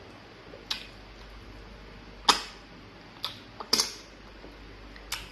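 Close-miked eating sounds from a person eating fufu and egusi soup by hand: sharp, wet mouth smacks and clicks, about seven of them, irregularly spaced, the loudest a little before two and a half seconds in.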